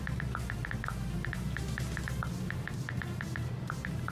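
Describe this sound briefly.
iPhone on-screen keyboard clicks of iOS 10 beta 5 as letters are typed: short, quick taps in irregular runs with brief pauses between words.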